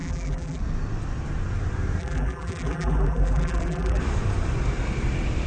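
Street traffic on a wide multi-lane road: a steady low rumble of passing vehicles that swells slightly partway through.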